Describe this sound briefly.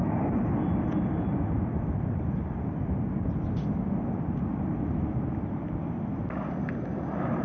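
Jet engines of a formation of BAE Hawk display jets passing overhead.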